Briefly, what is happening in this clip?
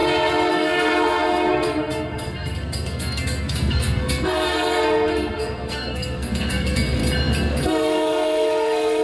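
Canadian Pacific diesel freight locomotive's air horn sounding long blasts as the train approaches, a chord of several notes.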